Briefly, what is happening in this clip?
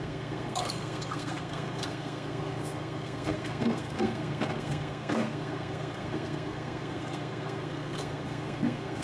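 Steady hum of an induction cooktop heating a cast-iron pot.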